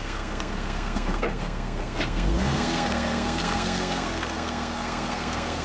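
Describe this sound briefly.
Jeep Wrangler driving a rough dirt track, heard from a camera mounted on its side: a steady low rumble of wind and tyres with the engine's note pulling under load.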